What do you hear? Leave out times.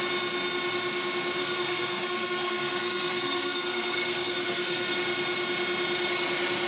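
Compact router on a CNC gantry spinning up to speed with a rising whine, over the steady drone of a dust collector.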